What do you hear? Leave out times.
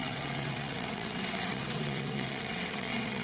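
Suzuki Samurai's engine revving up and down while stuck in deep swamp mud, its pitch dipping and climbing several times as the driver works the throttle to drive out.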